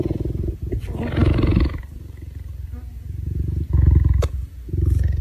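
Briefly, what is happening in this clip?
Cheetah purring.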